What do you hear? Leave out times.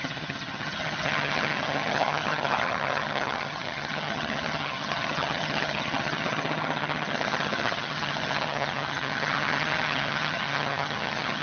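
Mi-8T helicopter's main rotor and twin TV2-117 turboshaft engines at takeoff power as it lifts off and climbs away. The sound stays loud and steady.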